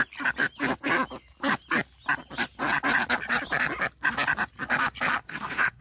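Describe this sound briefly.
A flock of domestic ducks, Indian runners among them, quacking in a constant chatter of short rapid calls.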